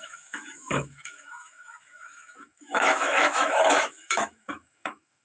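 A steel spoon scraping and clinking against an aluminium pressure-cooker pot while stirring thick mashed greens. There are a few sharp clinks, then a longer scrape about two and a half seconds in, followed by three more clinks.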